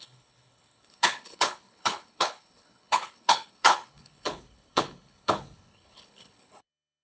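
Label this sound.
machete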